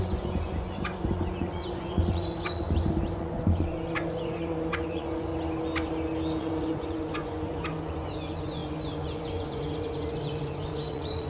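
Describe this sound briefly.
Young wild hen turkey clucking and yelping in short, sharp notes scattered through the whole stretch. Behind it a high buzzing comes and goes, over a low steady drone.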